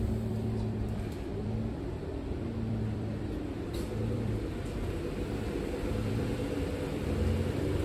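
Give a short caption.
Cabin sound of a New Flyer XD40 city bus with a Cummins L9 diesel and Allison automatic transmission.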